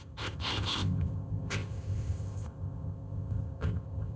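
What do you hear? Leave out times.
A socket ratchet on a long extension clicks in short runs as it loosens the driveshaft bolts at the rear-axle pinion flange, with a low rumble of handling noise between the runs.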